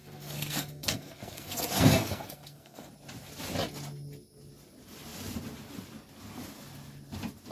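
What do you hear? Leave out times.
Rummaging through stored junk: items being shifted and handled, giving scattered clunks and knocks with rustling.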